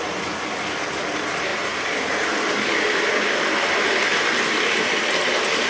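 Hornby model locomotive 5972 Olton Hall running on the track with its train of coaches: a steady whirring rumble of motor and wheels that grows louder about one and a half seconds in as the train comes close round the curve.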